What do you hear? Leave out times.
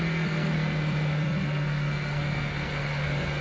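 Conway EMC 529 electric mountain bike being ridden: continuous rolling and drive noise with a steady hum that steps up and down in pitch a few times.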